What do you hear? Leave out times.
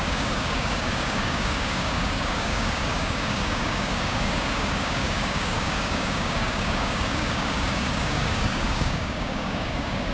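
Waterfall rushing in a steady, loud, even roar of falling water.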